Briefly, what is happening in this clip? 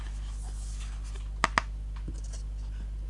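Cardboard phone box for an iPhone 12 Pro Max being opened by hand: a soft papery rustle as the lid slides off.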